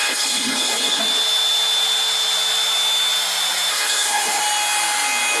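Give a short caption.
Bosch Colt trim router spinning at high speed on a CNC Mogul machine, its 1/8-inch two-flute bit making a profile cut through bamboo board. A steady high whine runs over the cutting noise.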